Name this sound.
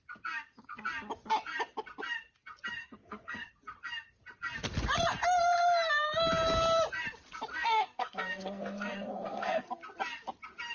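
chicken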